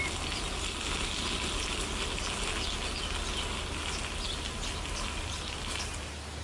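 Water spray showering elephants, a steady hiss, with birds chirping faintly in the background.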